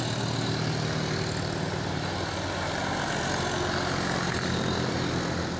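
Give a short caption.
Large tour bus's diesel engine labouring up a steep climb.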